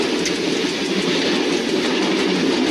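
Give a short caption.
Passenger train running along the track, heard from inside the driver's cab: a steady rumble with occasional knocks from the rails.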